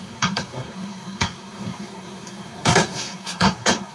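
A utensil tapping and scraping against a nonstick frying pan: about eight short, separate clicks, the loudest few coming close together about three seconds in.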